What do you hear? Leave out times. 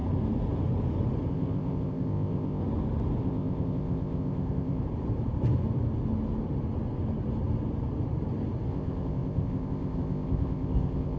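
Steady low road and wind rumble of a car driving at speed, heard from inside the car.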